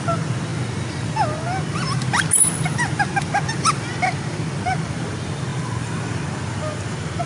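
Infant long-tailed macaque giving a string of short, high whimpering calls that slide up and down in pitch, thickest between about one and three and a half seconds in. One sharp click about two seconds in.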